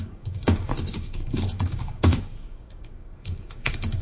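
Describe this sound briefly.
Typing on a computer keyboard.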